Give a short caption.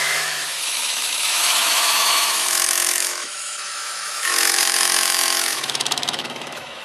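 Metal lathe turning a steel tractor wheel-axle shaft: the machine runs steadily with the hiss of the tool cutting and several steady whining tones.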